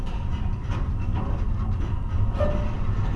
Unnamed Road, Lithuania, single wire
a pair of contact microphones and geopgone on a single fence wire in a field